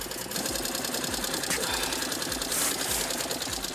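Carp reel's drag clicking rapidly and evenly as a strong carp pulls line off the spool.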